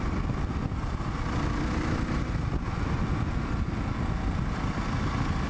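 Wind rushing over a helmet-mounted microphone at road speed, with a Kawasaki KLR650's single-cylinder engine running steadily underneath.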